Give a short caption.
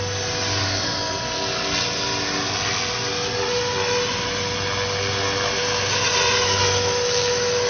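Blade 330S electric RC helicopter in flight: the steady whine of its X-Nova XTS brushless motor and spinning rotors, with a low rotor beat under a high tone.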